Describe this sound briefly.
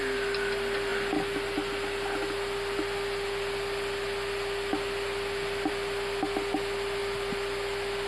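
A steady electrical hum at a single pitch from the Airbus A320's 400-cycle AC power system, picked up on the cockpit audio, with faint scattered clicks over it.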